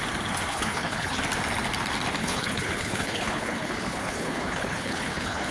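Steady, even din of a busy railway station concourse: indistinct crowd noise and movement, with no single voice standing out.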